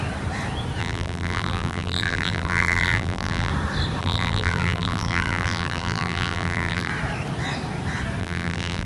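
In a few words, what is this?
crow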